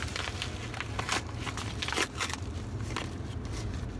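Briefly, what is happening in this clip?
A plastic package being torn open and handled.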